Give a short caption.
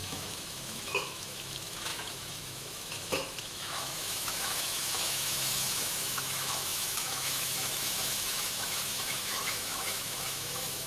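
Onions and tomatoes sizzling in hot oil in a metal kadai, with a few sharp clinks of a metal spoon against the pan.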